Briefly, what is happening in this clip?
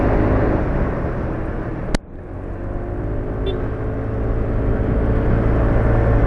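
Motor scooter engine running while riding along a road, with wind and road noise on the microphone.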